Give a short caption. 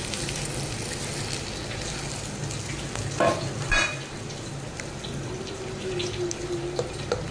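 Hot tempering oil with mustard seeds, urad dal, dried red chillies and curry leaves sizzling as it is poured onto coriander chutney.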